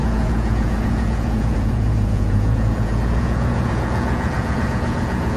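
Engine of an open-sided river tour boat running steadily, a low even drone with a rushing hiss over it.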